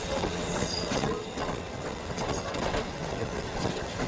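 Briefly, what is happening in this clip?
Passenger coaches of a steam train rolling past close by over a road grade crossing: steel wheels clacking over rail joints in a steady rumble.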